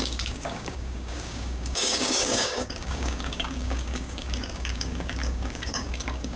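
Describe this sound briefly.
Close-miked eating sounds: ramen and glass noodles in a thick, creamy spicy sauce slurped up in about seven loud pulls, with wet chewing and smacking between them and occasional clicks of chopsticks against the bowl.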